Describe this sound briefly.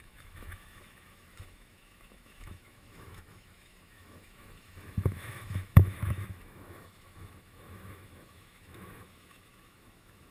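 Skis sliding on a groomed snow slope with wind on the microphone.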